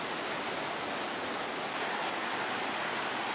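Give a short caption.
River rapids: a steady, loud rush of whitewater.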